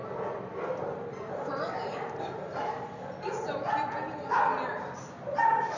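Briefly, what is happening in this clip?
Shelter dogs barking, yipping and whining in short, irregular calls that repeat throughout.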